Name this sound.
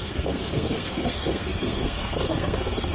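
wind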